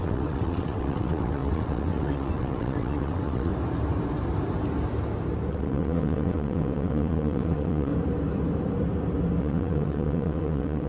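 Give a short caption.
Steady roar of an Airbus A319's jet engines and rushing air heard inside the cabin, with a faint steady hum.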